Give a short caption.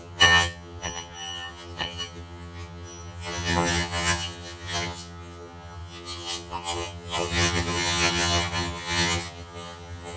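Metal spoon and fork clinking and scraping against a ceramic bowl of rice while eating.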